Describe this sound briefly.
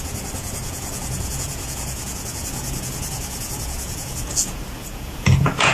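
Derwent Lightfast coloured pencil shading a swatch on paper, a faint, steady scratchy rubbing.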